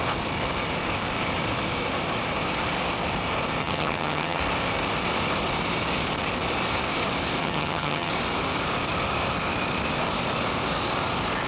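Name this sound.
vehicle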